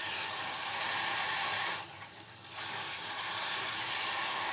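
Tap water running in a steady stream onto spinach leaves in a metal colander in a stainless steel sink as the leaves are rinsed by hand, briefly softer about two seconds in.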